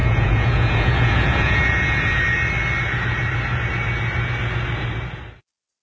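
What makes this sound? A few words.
car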